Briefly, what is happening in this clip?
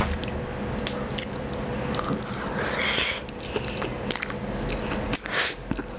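Close-miked eating of sardines in tomato sauce with rice: wet chewing and mouth sounds, with many sharp clicks and scrapes of a wooden spoon and metal fork on a wooden board.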